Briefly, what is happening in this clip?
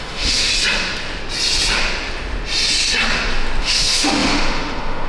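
Martial artists performing a kung fu form.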